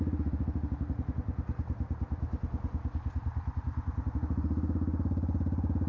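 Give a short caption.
Yamaha Raptor 700R ATV's single-cylinder four-stroke engine running under way.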